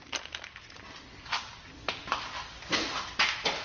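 Irregular clicks and knocks from handling the brake rotors and their attaching bolts, about ten in all, a few with a short high ring after them.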